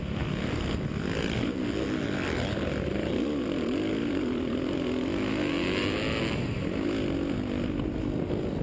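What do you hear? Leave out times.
Dirt bike engine heard from a helmet camera while riding at speed, its pitch rising and falling repeatedly as the throttle is worked, with wind rushing over the microphone.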